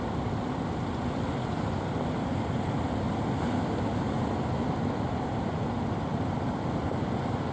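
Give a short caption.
Steady rumble of surf breaking on the beach, mixed with the motors of outrigger fishing boats coming in towards shore.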